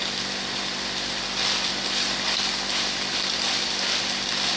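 Pesto pasta with tomato and olives sizzling in a frying pan over the flame: a steady crackling hiss, with a sharper tick about halfway through.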